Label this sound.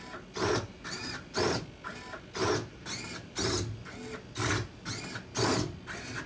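robot servos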